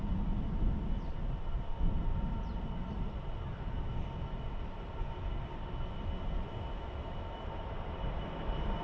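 Class 66 diesel-electric locomotive approaching slowly at the head of a coach train, its two-stroke EMD diesel engine running with a steady low rumble and a thin, steady high whine over it.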